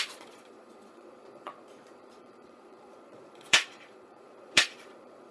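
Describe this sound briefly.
Kitchen knife knocking on a wooden board as fruit is sliced.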